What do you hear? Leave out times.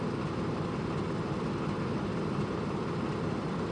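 CFR diesel-electric locomotive approaching and passing while hauling a train of coal hopper wagons.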